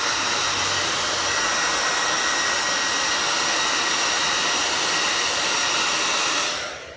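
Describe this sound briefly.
Handheld hair dryer blowing steadily onto a leather wrap.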